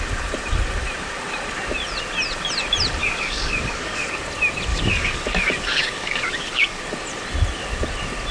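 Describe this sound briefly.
Wild birds chirping: many short, quick calls throughout, over a faint steady hum.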